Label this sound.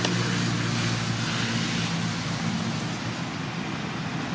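motor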